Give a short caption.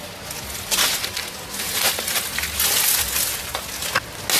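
Brush and branches being hacked with a hand blade: several sharp chopping strikes.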